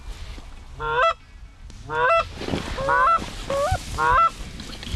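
Geese honking: about five loud honks in a quick series starting about a second in, each call sliding upward at its start.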